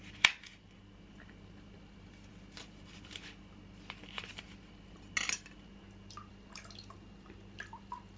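A knife cutting limes on a plastic chopping board, the blade striking the board in a few sharp clicks, the loudest about half a second in and near the middle. Toward the end, small plops and drips of water as the lime pieces are rinsed in a basin.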